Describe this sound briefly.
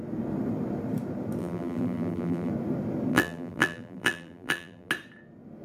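Hand hammer striking a red-hot steel dagger blade on an anvil, forging in the edge bevels.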